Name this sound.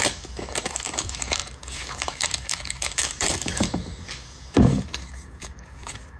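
booster pack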